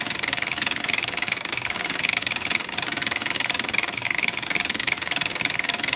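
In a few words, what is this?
robot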